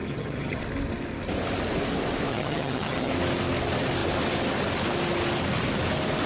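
Rushing water of a mountain stream: a steady noise that gets louder after a cut about one and a half seconds in.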